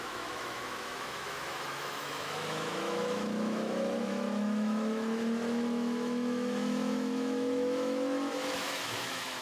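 Jeep Wrangler 3.8L V6 with a K&N performance air intake running on a chassis dyno. About two and a half seconds in it gets louder and the pitch climbs slowly as the engine accelerates under load, then fades away near the end.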